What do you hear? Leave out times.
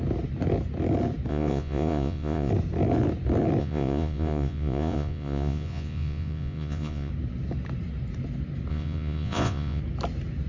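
Small Hot Wheels monster-truck toy handled in the hands.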